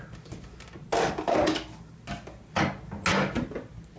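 Removable plastic parts of a Cuisinart drip coffee maker being taken out and handled: four short knocks and clunks spread over a few seconds, the loudest near the end.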